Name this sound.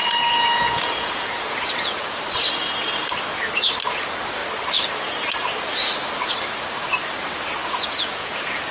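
train horn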